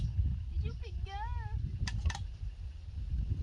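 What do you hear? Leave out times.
Spoons clicking sharply against plates a few times as two people eat, over a steady low wind rumble on the microphone.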